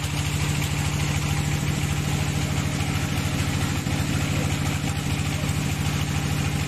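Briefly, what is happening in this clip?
Large band sawmill running: its drive engine and band blade give a loud, steady hum.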